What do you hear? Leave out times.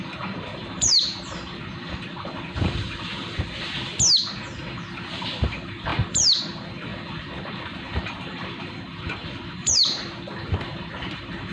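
Female white-eye (pleci) calling.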